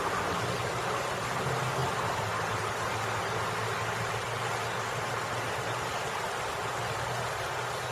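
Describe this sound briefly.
Steady splashing of a landscape water feature, water falling over a boulder into a pool.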